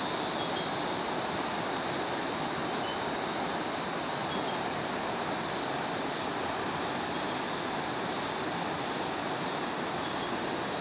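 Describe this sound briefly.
Flooded river rushing over rocky rapids, a steady noise of water.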